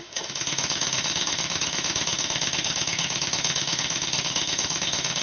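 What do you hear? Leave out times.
Stuart Sirius twin-cylinder model steam engine running on compressed air.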